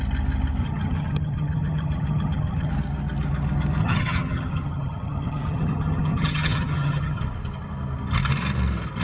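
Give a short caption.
Car engine running loudly, revved up several times so its pitch rises and falls.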